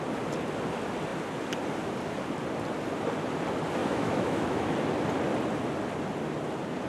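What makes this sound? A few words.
surf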